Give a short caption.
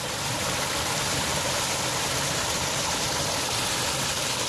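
Small creek waterfall.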